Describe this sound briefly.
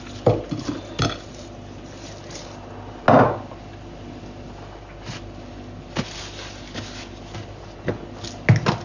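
Dried mixed herbs shaken from a small jar over a raw chicken and rubbed into the skin: faint rustling and soft handling, with scattered light knocks and clicks.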